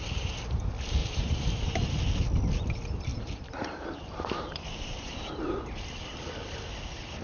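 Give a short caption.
Aerosol can of Finish Line E-Shift groupset cleaner spraying through its straw onto a bike derailleur: several long hisses, each cut off abruptly, with a few faint clicks.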